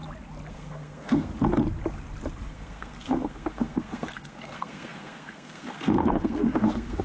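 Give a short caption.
Double-bladed kayak paddle working in calm water: the blades dip and splash at an uneven rhythm, with water running off them. Wind buffets the microphone in several gusts.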